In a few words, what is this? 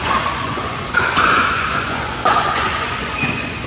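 knock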